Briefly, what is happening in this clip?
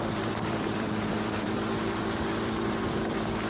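Pickup truck driving along a dirt road: its engine holds a steady hum while the tyres run over loose dirt and gravel, with scattered ticks of small stones. Wind buffets the microphone mounted on the outside of the truck.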